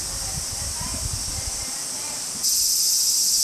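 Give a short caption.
Summer cicadas in the trees.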